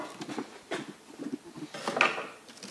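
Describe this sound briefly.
Wooden boards and hand tools being handled on a workbench: scattered knocks and clatter of wood on wood.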